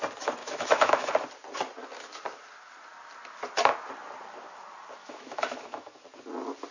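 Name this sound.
packing material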